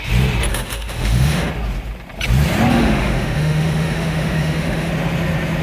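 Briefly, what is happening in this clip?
Mercedes-Benz 450SL's 4.5-litre V8 on a cold start with its auxiliary air valve blocked off: the revs rise and fall over and over as the throttle is blipped to keep it running.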